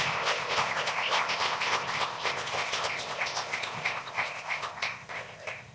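Audience applauding, the clapping thinning out and dying away near the end.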